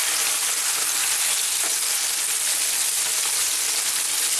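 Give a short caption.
Pieces of seasoned-flour-coated sea bass shallow-frying in hot vegetable oil in a pan: a steady, dense sizzle.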